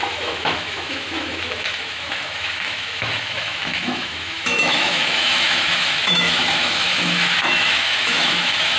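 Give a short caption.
Mixed vegetables sizzling in hot mustard oil in an aluminium kadai, with occasional sharp clicks.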